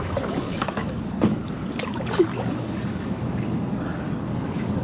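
Kayak paddle strokes, the blades splashing and water trickling off them, with a couple of sharp knocks about one and a half and two seconds in.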